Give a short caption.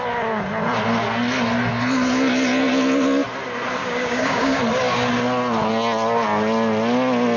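Peugeot 307 F2000 rally car's engine revving hard through gear changes, pitch climbing and dropping as it passes, in several short passes joined by sudden cuts; tyres squeal at times in the corners.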